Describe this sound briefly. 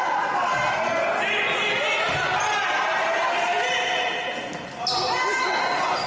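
Spectators and players in a school gym shouting and chattering over one another, with basketballs bouncing on the hardwood court now and then.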